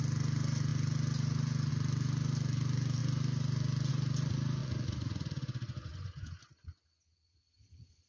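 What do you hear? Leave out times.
Toyama 212cc mini tiller's single-cylinder four-stroke engine running steadily.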